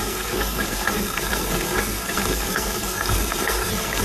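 A steady low hum under faint background noise, with a few faint ticks scattered through it.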